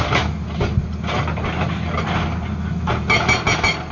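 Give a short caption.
Hydraulic rock breaker on a Tata Hitachi excavator hammering rock in a series of short bursts of rapid blows, over the steady drone of the excavator's diesel engine.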